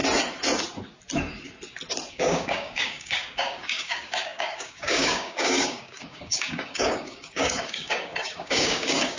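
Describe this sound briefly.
Close-up eating sounds: corn noodles slurped and food chewed in quick, irregular bursts, with chopsticks scraping and clicking against china plates.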